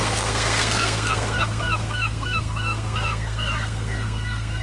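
A gull calling, a quick run of short yelping calls at about three a second that starts about a second in, over a steady low hum.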